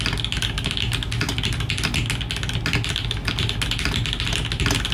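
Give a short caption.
Fast touch-typing, about 108 words per minute, on a TGR Alice mechanical keyboard in a polycarbonate case with an FR4 plate and lubed Shiro switches. A dense, steady stream of keystroke clacks, broken by a few brief pauses.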